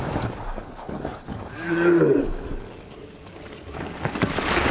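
Small 16-inch mini mountain bike rattling and its knobbly tyres grinding over a rough, muddy downhill trail, with a few knocks. About two seconds in, a person gives a drawn-out hooting call, and near the end a louder scraping rush.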